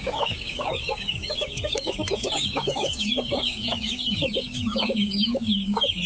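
Free-range native chickens: hens give short clucks while many chicks peep constantly in high, quick chirps. A low steady hum comes in about halfway.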